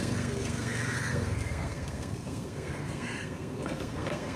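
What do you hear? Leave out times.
Crows cawing faintly and repeatedly.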